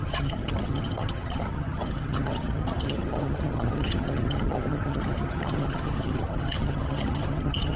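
City street sounds heard on foot: a steady low rumble with many irregular small clicks and scuffs, footsteps on a winter pavement.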